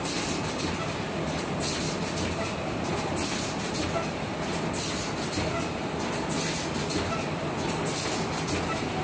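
Full automatic rigid box wrapping machine running: a steady mechanical clatter, with a short hiss about once a second as it cycles.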